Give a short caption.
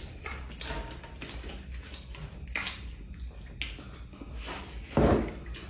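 Close eating sounds of two people eating chicken chaap and paratha by hand: small wet smacks and clicks of chewing, tearing flatbread and fingers on metal platters.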